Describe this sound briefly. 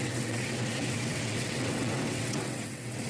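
Chicken breast strips sizzling in oil in a frying pan, with a wooden spatula scraping and knocking against the pan now and then as they are stirred and turned.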